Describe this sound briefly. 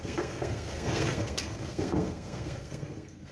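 Demolition rubble being loaded into woven plastic sacks and the sacks being handled: irregular rustling, scraping and clattering with sharp knocks, in a room that echoes.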